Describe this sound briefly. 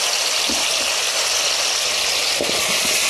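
Smoked beef and onions sizzling as they fry in an aluminium pot. A wooden spatula stirring them scrapes and knocks against the pot in short, irregular strokes.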